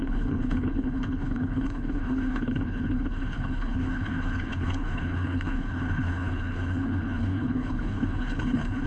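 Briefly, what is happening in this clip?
Autograss race car's engine running hard, heard from inside the stripped-out cockpit, its pitch shifting a little as the car is driven round the dirt track, with scattered sharp clicks and knocks.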